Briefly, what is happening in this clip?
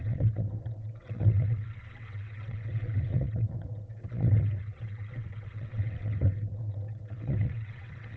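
Sculling shell under way.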